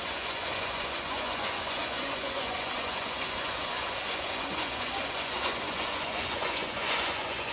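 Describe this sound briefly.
Steady rush and splash of water gushing out of a water slide's outlet into a swimming pool.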